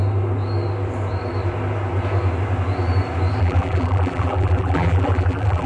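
Steady low mechanical rumble and hum, with a single knock about five seconds in as a kitchen wall-cabinet door is shut.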